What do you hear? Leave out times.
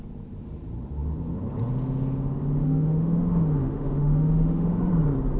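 Jeep Grand Cherokee Trackhawk's supercharged V8 heard from inside the cabin, idling.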